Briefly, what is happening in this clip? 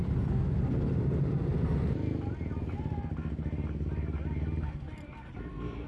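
Motorcycle V-twin idling steadily at a standstill, close by.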